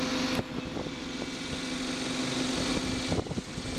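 A single-decker bus's diesel engine idling at a stop: a steady low hum, with a couple of brief knocks, one near the start and one just before the end.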